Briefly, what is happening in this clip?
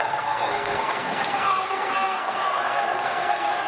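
Live basketball game in a gym: a ball dribbling and bouncing on the hardwood court, with players' and bench voices calling out and talking over it throughout, echoing in the hall.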